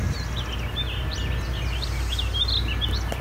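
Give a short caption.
Songbirds singing.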